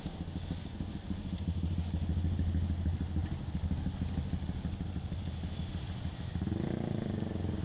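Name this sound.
road traffic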